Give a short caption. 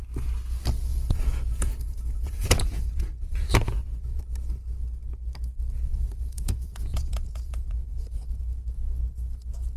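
Handling noise from a thin metal pick working at the edge of a laptop screen, with scattered small clicks and scrapes, over a steady low rumble.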